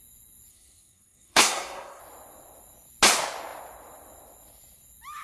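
Two loud, sharp bangs about a second and a half apart, each fading out with a short echoing tail. Near the end a high-pitched scream begins.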